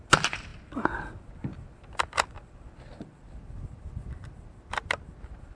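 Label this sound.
rifle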